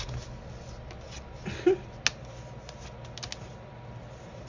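Hands handling a spiral-bound paper planner: soft paper rustles, light taps and small clicks as the page is pressed and smoothed, with a sharper click a little over one and a half seconds in.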